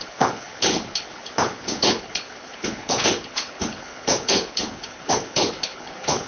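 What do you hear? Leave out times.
Hand hammer striking red-hot steel on an anvil, forging a ball peen hammer head.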